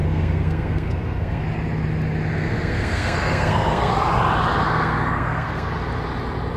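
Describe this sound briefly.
Steady low drone of the Douglas DC-3's twin Pratt & Whitney R-1830 radial engines, slowly fading as the plane flies away.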